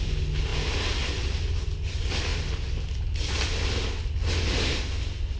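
Dry leaves and twigs being raked across gravelly ground: a scraping rustle in strokes about once a second, over a steady low rumble.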